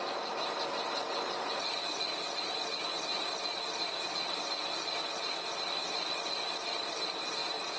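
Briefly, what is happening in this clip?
Horizontal boring mill spindle turning a boring bar through a steam-engine cylinder, the cutter taking about a twenty-thousandths cut: a steady machining hum with a high, steady whine.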